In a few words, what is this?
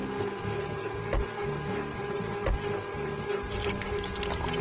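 water pump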